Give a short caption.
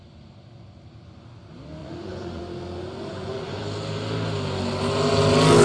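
Drag race cars idling low at the starting line.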